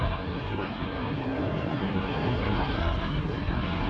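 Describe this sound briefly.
Loud, steady rush of whitewater rapids.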